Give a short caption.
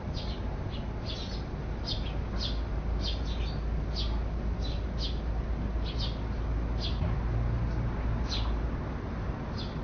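Eurasian tree sparrows chirping.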